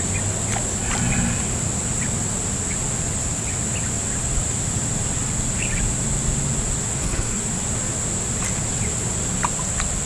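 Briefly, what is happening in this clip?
Steady high-pitched drone of insects, with a few faint short clicks scattered through it.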